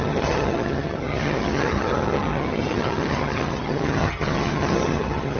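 A table tennis rally: a ping-pong ball clicking off the paddles and the table a few times, over a steady loud background din in the hall.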